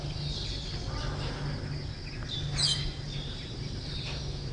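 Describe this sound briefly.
Outdoor dawn ambience.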